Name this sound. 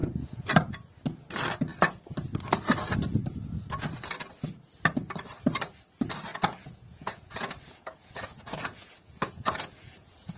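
mattock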